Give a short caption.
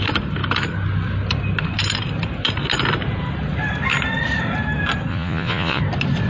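Irregular metallic clicks and clanks of a pipe wrench gripping and turning the threaded fittings at a water meter connection. Chickens cluck in the background.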